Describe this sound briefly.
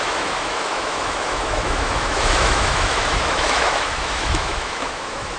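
Small waves breaking in the shallows and washing up a flat sandy shore.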